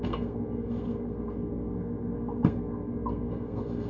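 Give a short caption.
Kitchen knife cutting a cucumber into chunks on a wooden cutting board.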